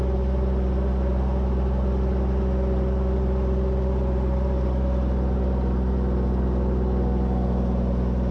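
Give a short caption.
Old tractor's engine running steadily as the tractor drives along, heard from inside its cab.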